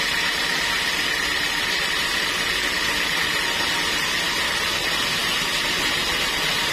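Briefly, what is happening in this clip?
Bandsaw mill sawing through a large mahogany log: a steady mechanical whine over the hiss of the blade in the wood.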